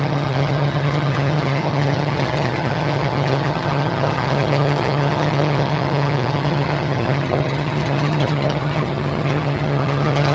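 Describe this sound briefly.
Heavy Peterbilt wrecker's diesel engine running steadily, heard from inside the cab as the truck drives slowly over a rough dirt road.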